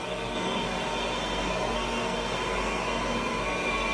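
Steady fan noise and electrical hum from running telecom lab equipment, with a few thin, steady high tones over an even hiss.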